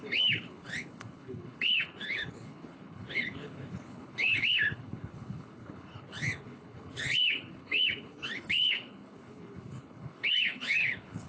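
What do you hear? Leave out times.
Cockatiels calling.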